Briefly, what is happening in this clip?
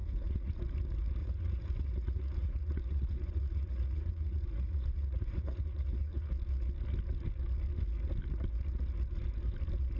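Motorbike engine running steadily while riding along a grassy forest track, with a heavy wind rumble on the microphone.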